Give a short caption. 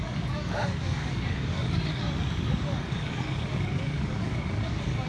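Outdoor background ambience: a steady low rumble with faint voices of people around.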